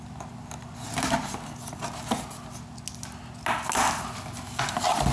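Tape being worked off a cardboard box: light scrapes and rustles with a few sharp knocks, the loudest two close together about four seconds in.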